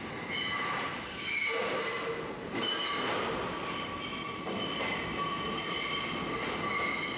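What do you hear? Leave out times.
R68 subway train running into the station on a curve: a rumble of the cars, with the wheels squealing in many shifting high tones.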